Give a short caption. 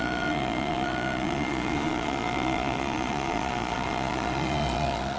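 Diesel engine of a BOMAG BW 211D-40 single-drum roller running steadily as it works over loose soil. A reversing alarm sounds in runs of even beeps.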